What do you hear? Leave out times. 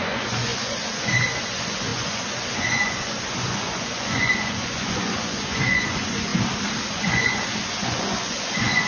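Spindleless veneer peeling lathe running as it peels a log into veneer.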